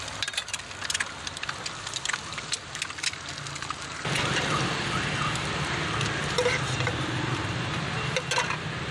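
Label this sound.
traffic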